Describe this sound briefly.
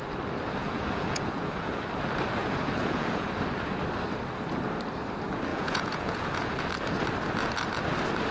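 Wind rushing over the microphone of a camera moving along a road, with steady road noise underneath.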